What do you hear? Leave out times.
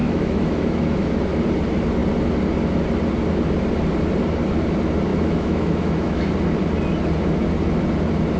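Scania L94UB bus's rear-mounted diesel engine running steadily while the bus drives along, heard from the rear seats inside the cabin.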